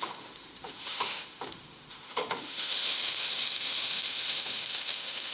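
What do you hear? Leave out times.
Stuffed flatbread (rghaif) cooking in a nonstick frying pan: a few light taps and scrapes of a spatula against the pan.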